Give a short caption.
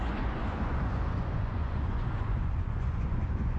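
Steady wind rushing over the microphone of a paraglider pilot's action camera during descent, with a heavy low rumble.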